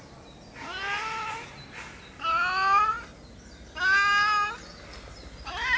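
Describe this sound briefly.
A domestic cat meowing over and over: a faint call.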